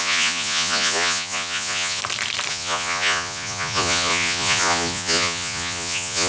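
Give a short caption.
Potato pieces frying in hot oil in a wok, a steady sizzle as they brown.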